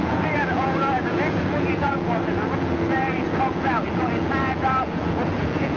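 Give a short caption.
A massed field of hundreds of off-road motorcycles (enduro and motocross bikes) racing at full throttle: a dense, continuous drone of many engines at once, their pitches constantly rising and falling as riders shift and rev.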